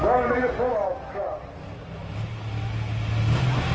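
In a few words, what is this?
tractor engine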